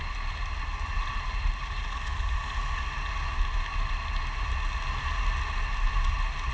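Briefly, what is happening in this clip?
Wind buffeting an action camera's microphone during a tandem parachute descent under an open canopy.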